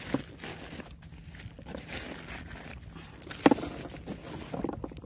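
A large fish being handled and freed by hand from a fishing net on a boat: rustling of net and sacking, with a light knock about half a second in, a sharp knock about three and a half seconds in, and a few lighter knocks shortly after.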